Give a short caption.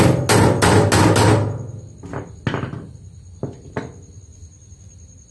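Hammer blows on metal at the wheelbarrow wheel's hub, driving the rebuilt wheel onto its axle.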